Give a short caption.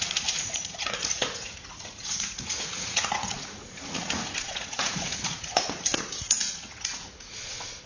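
Dogs eating dry kibble from metal bowls: a continuous, irregular crunching and chewing, with pellets clicking and rattling against the metal.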